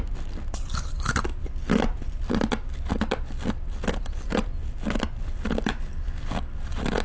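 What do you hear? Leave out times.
Close-miked wet mouth sounds of chewing with the lips mostly closed.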